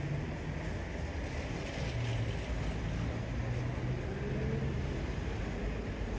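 Steady low rumble with a low engine hum that comes and goes: vehicle noise.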